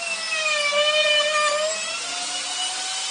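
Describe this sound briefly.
A hammer striking wood in quick runs of blows.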